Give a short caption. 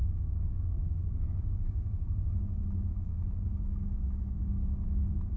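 Loud, steady low rumble inside the cabin of a Boeing 777-300ER rolling out on the runway after touchdown: its GE90-115B engines and the wheels on the runway.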